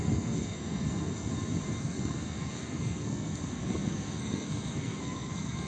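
Steady low rumble that does not swell as an EG2Tv Ivolga 2.0 electric train draws slowly toward the platform; the train itself hardly stands out from the background noise.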